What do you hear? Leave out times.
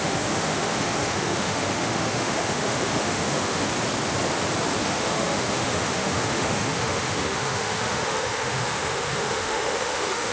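River rapids: white water rushing over and between boulders, a loud, steady rush.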